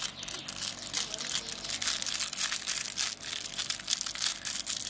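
Plastic Indomie seasoning sachets crinkling as they are torn open and squeezed out by hand: a dense, continuous run of crackles.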